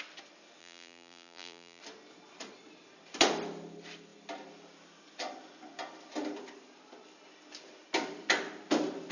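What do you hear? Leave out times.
Pry bar forced and levered at the door edge of a metal safety locker in an attempt to break it open: irregular metallic knocks and clanks.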